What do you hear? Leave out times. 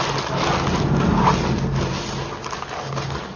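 A keyboard's thin plastic protective sleeve crinkling and rustling in bouts as the keyboard is handled out of it, with small clicks and taps throughout.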